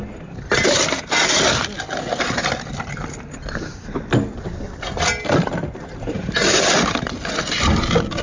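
Demolition debris breaking and clattering: irregular knocks and clinks, with two longer rough stretches of breaking noise, one about half a second in and one near the end.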